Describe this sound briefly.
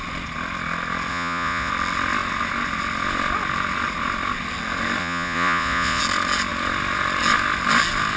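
Dirt bike engine heard up close from the bike itself, revving up and down as the rider works the throttle over a rough trail.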